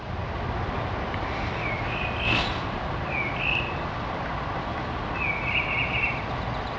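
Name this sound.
bird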